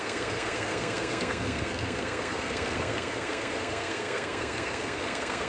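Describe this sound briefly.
Heavy rain falling steadily on a tin roof, with runoff pouring off the eaves.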